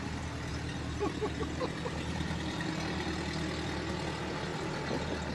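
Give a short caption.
Twin-engine Beechcraft Duchess taxiing past, its two piston engines and propellers running with a steady drone.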